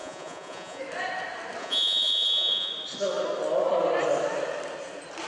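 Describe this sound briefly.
Indoor sports-hall ambience with a mix of onlookers' voices and scattered thuds.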